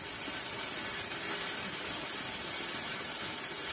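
Steady hiss of a portable gas stove burner running at the table.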